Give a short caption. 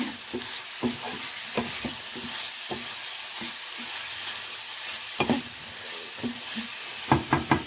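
Shrimp, diced potatoes and vegetables sizzling in a hot frying pan while a wooden spatula stirs them, knocking and scraping against the pan at an irregular pace.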